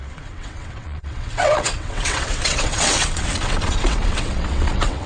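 Rustling and crinkling of a nylon tool bag being handled, mostly between about one and a half and three seconds in, over a low rumble that grows louder in the second half.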